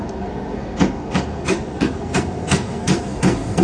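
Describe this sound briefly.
Sharp clicks from operating a Lenovo ThinkPad laptop.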